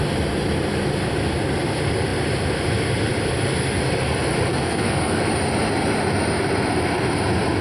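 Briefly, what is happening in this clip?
A KC-135 Stratotanker's four turbofan engines running at taxi power as it rolls past: a steady jet rumble with a high whine that slowly falls in pitch.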